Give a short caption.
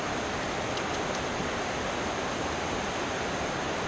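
Steady rushing noise of wind and river water on the microphone of a kayak-mounted action camera, with no distinct events.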